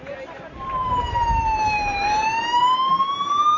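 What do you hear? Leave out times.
Emergency vehicle siren in a slow wail.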